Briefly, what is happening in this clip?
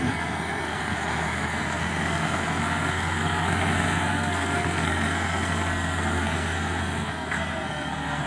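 Diesel tractor engines running: the front-loader tractor's engine rises and falls in speed as it works the loader on earth, over a steady idle.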